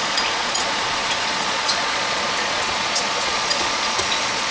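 Wire whisk stirring thick, sticky flour-and-water pancake batter in a bowl, giving a few scattered light ticks of the wires against the bowl over a steady background hiss.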